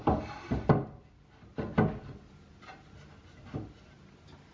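Wooden shelf board knocking against the wooden arms and stabilizers of a display stand as it is seated: a few sharp knocks in the first two seconds and one more near the end.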